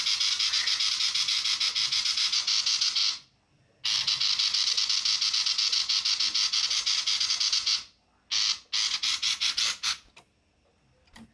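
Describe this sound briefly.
Female sirtu calling in a harsh, rapid buzzing rattle ('konslet kasar') that sounds like a kingfisher.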